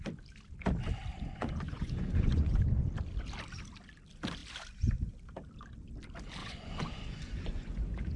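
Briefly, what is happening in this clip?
Water moving around a fishing kayak on a choppy sea.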